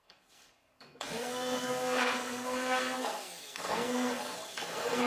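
Handheld immersion blender switched on about a second in, after a few light handling clicks; its motor note dips and surges as it chops boiled onions and celery in water in a saucepan.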